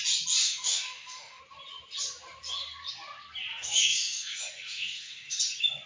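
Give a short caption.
A flock of budgerigars chirping and warbling together, many calls overlapping, with wing flutters as birds fly about.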